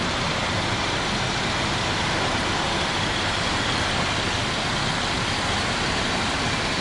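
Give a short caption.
Steady airport background noise: an even, unchanging rumble and hiss of engines and traffic, with no distinct events.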